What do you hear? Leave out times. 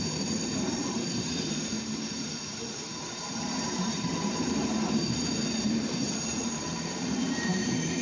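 DB Class 401 ICE 1 high-speed trainset rolling past on a station track, its wheels squealing in several high tones that come and go over a low, pulsing rumble.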